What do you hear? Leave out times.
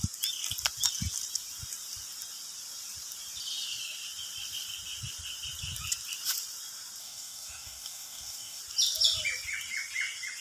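Small birds chirping in the background, many short runs of quick repeated notes, over scattered low thumps close by. A couple of brief lower arching calls stand out.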